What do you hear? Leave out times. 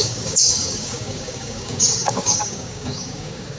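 Infant long-tailed macaque giving a run of short, high-pitched squeaks and cries while with its mother.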